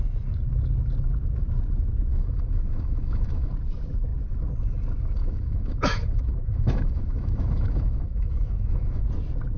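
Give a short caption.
Vehicle driving on a forest road.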